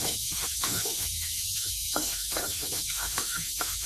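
Finely chopped garlic sizzling in hot oil in an aluminium kadhai as it is stirred with a wooden spatula: a steady hiss with small crackles.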